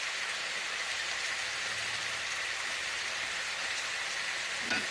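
Pancit canton noodles sizzling steadily in an electric skillet. A few sharp knocks come near the end.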